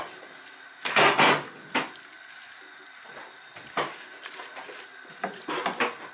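Slotted spatula stirring diced potatoes and shredded chicken in sauce in a pan: irregular scrapes and knocks against the pan, the loudest about a second in.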